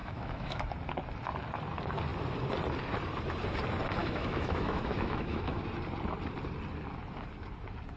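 Four-wheel drive moving slowly along a rough off-road track: a steady rumble with many small crackles and pops from the tyres on the track surface, louder through the middle.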